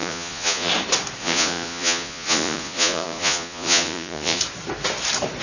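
Footsteps of several people on hard stairs, sharp steps at about two a second.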